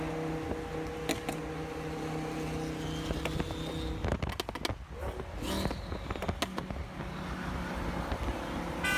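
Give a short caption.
Modified, turbocharged Audi R8 V10 cruising alongside on the freeway, heard as a steady, loud engine drone over road and wind noise, with scattered sharp pops.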